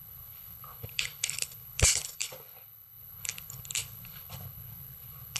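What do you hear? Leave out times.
Crab leg shells cracking and snapping apart by hand, a series of sharp, irregular cracks with quiet gaps between.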